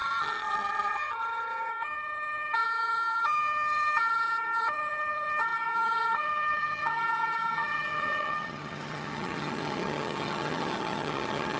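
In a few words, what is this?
siren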